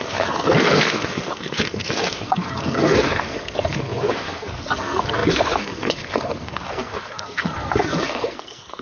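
Double-bladed kayak paddle dipping into and pulling through calm lake water, with irregular splashes and drips from the blades. The paddling quiets near the end.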